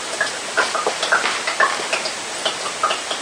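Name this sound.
water dripping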